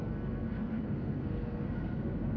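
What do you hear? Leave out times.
Steady rumble of a jet airliner heard from inside the cabin, with a few faint steady tones above it.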